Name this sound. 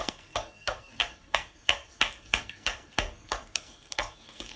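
fork and pot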